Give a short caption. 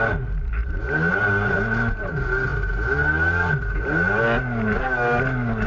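Sea-Doo XP's big-bore 920cc two-stroke twin with a tuned pipe running low and steady.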